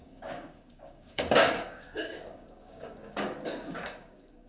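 Scattered knocks and clunks from a table football table while the ball is out of play after a goal. The loudest comes about one and a half seconds in, with several lighter knocks after it.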